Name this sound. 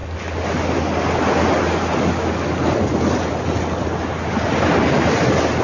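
sea waves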